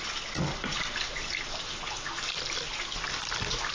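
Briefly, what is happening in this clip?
Hands washing chopped jackfruit seeds and jackfruit core in water in an earthenware pot, with water splashing and the pieces clattering against each other and the pot.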